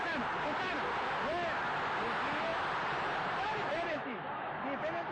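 Football stadium crowd: a dense, steady din of many voices, with single voices calling out above it.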